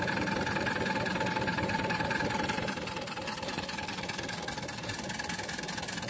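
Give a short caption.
Live-steam engine of a 1:5 scale model steam lorry running steadily under way, a continuous fast, even beat of exhaust and mechanical clatter.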